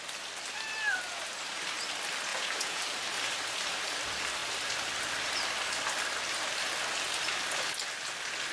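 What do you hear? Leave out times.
Steady rain falling on garden leaves and flowers: an even hiss with many small drop ticks.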